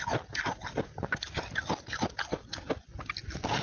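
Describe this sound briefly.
Freezer frost being crunched and chewed in the mouth, picked up close by a clip-on lapel microphone.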